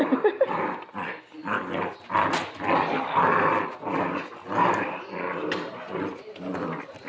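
Central Asian Shepherd (Alabai) puppies growling in play while tugging at a rope toy, a string of short, rough growls.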